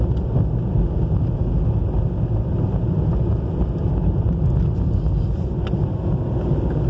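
Steady low rumble of a car driving along an unpaved dirt road: tyre and road noise with the engine running underneath.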